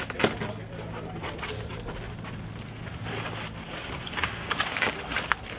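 Foam packing wrap rustling and crinkling as it is handled and pulled off a boxed car roof panel, with irregular sharp crackles that grow busier in the second half.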